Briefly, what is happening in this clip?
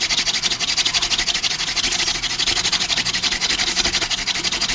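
Hand-drill friction fire: a wooden spindle spun rapidly back and forth between the palms, rubbing in the notch of a willow hearth board.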